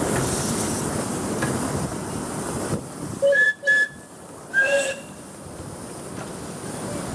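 Miniature steam locomotives passing each other on parallel tracks, their running noise steady, with a steam whistle giving three short two-note toots about halfway through: two close together, then one more.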